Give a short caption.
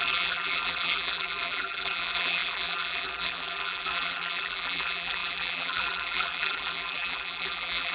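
Harbor Freight Drill Master mini rotary tool with a cutoff wheel grinding into a nail held in a vise, its motor whining steadily. The cut goes very slowly, the small motor lacking the power to get through the nail quickly.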